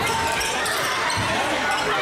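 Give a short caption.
Basketball dribbling and bouncing on a hardwood gym court during live play, with players and spectators shouting and talking, echoing in the gymnasium.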